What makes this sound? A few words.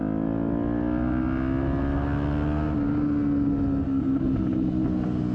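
motorcycle engine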